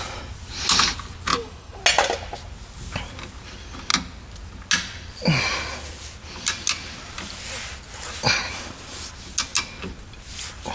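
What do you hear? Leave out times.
Tekton torque wrench ratcheting on a shock skid bolt: short runs of sharp clicks, stroke after stroke, with pauses between as the bolt is tightened toward its torque setting.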